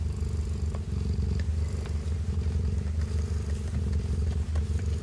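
Steady, close purring from a mother cat as she nurses her kittens, with a few faint clicks over it.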